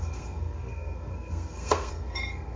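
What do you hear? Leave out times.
Chef's knife slicing a Roma tomato on a plastic cutting board.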